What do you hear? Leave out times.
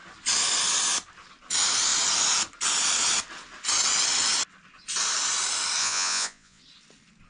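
A dog, a German hunting terrier, panting quickly and steadily.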